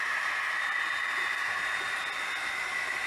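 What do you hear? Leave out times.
OO gauge model freight train running along the track: a steady whirring hiss from the locomotive's motor and the wheels rolling on the rails.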